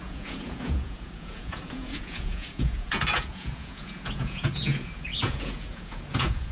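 Birds chirping, with a few sharp knocks and clinks of cooking gear being handled.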